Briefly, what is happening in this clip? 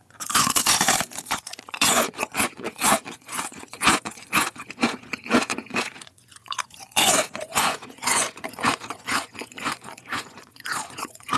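Close-miked eating of crispy fried chicken skin.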